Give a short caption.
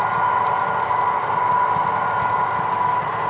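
Model Union Pacific diesel streamliner passing on a layout: the DCC sound decoder's diesel engine sound from the locomotives' speakers, a steady hum with several held tones, slowly fading as the engines move away, with light clicking of model wheels over the rails.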